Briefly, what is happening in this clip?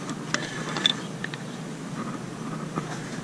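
Hoof knife paring the sole of a mule's front hoof: scattered sharp clicks and short scrapes as the horn is cut.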